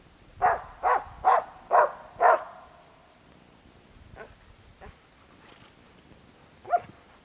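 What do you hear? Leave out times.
Laika hunting dog barking at a squirrel up a tree.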